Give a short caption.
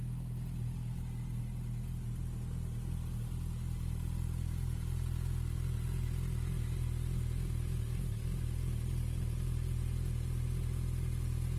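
Suzuki GSX650F's inline-four engine idling steadily through an Akrapovic carbon-fibre exhaust.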